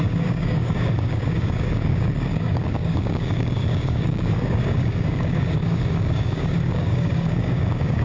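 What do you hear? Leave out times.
Modified tractor puller powered by a Klimov TV3-117 helicopter turboshaft, running flat out under load during a pull. Heard onboard the machine as a loud, steady, low roar with rattling.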